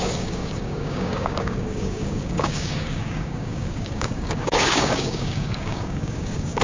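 Dry sand-cement and charcoal mix crumbled by hand and falling into a basin: grains and small lumps pattering down, with a few sharp clicks. A longer, louder pour of powder comes about four and a half seconds in.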